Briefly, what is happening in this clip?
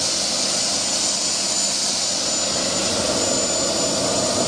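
Homemade propane-fuelled gas turbine built around a large truck turbocharger, running with a steady high-pitched whine over a loud hiss.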